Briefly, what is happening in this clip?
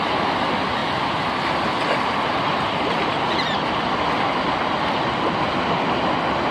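Ocean surf: small waves breaking and washing up over the shallow beach in a steady, even rush.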